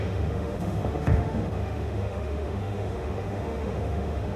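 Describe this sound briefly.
Kitchen food-preparation sounds: scraping and light knocks of utensils over a steady low hum.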